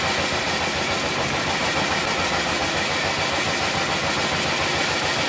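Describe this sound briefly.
CCM-003S carved cutting machine running steadily as it cuts wooden spoon blanks from wood veneer sheets fed into it.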